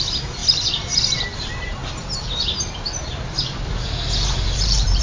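Small birds chirping and singing in short, repeated calls. A low rumble comes up about three and a half seconds in and stays.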